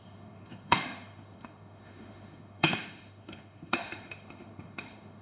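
Spatula and ceramic plate knocking and clinking against a glass bowl as sautéed onions are scraped off the plate: a few sharp knocks with short ringing, the two loudest about a half and two and a half seconds in.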